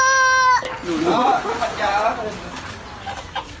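A chicken being carried in a child's arms calling: one long, steady, high-pitched cry in the first second, then a run of shorter squawks that rise and fall.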